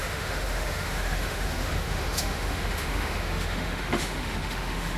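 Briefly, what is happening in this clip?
JCB 3DX backhoe loader's diesel engine running steadily under work.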